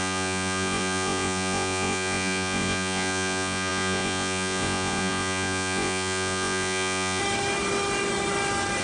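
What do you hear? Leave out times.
Stone-carving CNC router spindle running steadily as its bit carves a sandstone relief: a steady whine with overtones over a grinding hiss.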